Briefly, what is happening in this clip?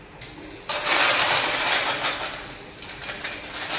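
Automatic bottle labeling machine with its rotary feeding turntable running: a steady motor hum.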